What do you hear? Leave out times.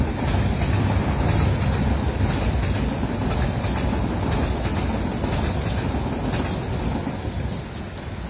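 Subarna Express passenger train running past at speed, its steady rolling noise mixed with the hiss of heavy rain.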